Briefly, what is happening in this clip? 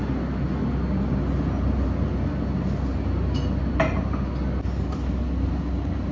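Café room tone with a steady low hum, and a few light clinks of ceramic cups and saucers being set down on the counter.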